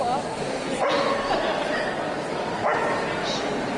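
A dog barking twice, two short, sharp barks about two seconds apart, over steady background chatter.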